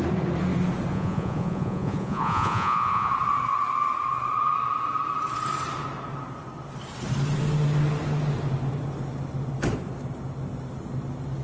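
A car engine revving, then the tyres squealing in one long steady screech for about four seconds as the car slides through a turn, then the engine revving again; a single sharp snap about nine and a half seconds in.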